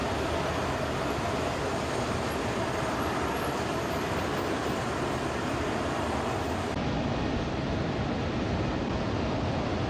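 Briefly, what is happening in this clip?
Steady roar of a C-17 Globemaster III's four turbofan engines running on the ground.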